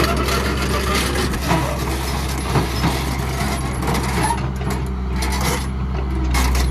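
Diesel engine of an L&T-Komatsu PC200 hydraulic excavator running steadily, with irregular knocks and clatter of steel on rock that thin out about four and a half seconds in.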